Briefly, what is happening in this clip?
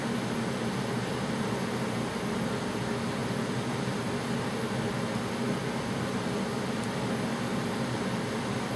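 A room heater running, giving a steady, even noise with a low hum underneath.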